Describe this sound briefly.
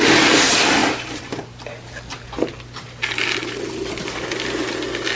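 Feed pellets poured from a plastic scoop into a plastic bucket.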